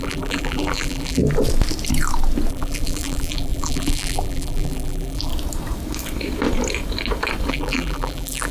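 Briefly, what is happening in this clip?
Close-miked chewing and mouth sounds of a person eating blueberry cream layer cake, with many short sharp clicks scattered throughout.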